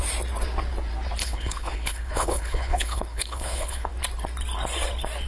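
Close-miked chewing of spicy hot pot food: wet mouth sounds with sharp crunchy clicks about three a second, over a steady low hum.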